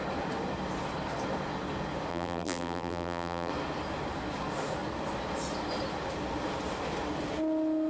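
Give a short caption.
Sanriku Railway 36-100 series diesel railcar running, a steady rumble of engine and wheels on rail heard from inside the front of the car.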